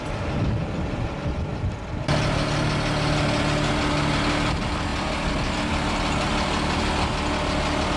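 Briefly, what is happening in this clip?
Caterpillar 7.2-litre inline-six diesel of a Ford F650 truck idling steadily.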